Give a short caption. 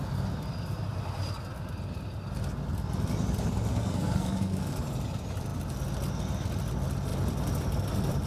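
Scania 164L 580's 16-litre V8 diesel running under light load through an open exhaust valve and pipes, a loud, deep note heard from inside the cab.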